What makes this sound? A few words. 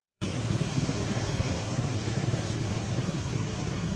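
background noise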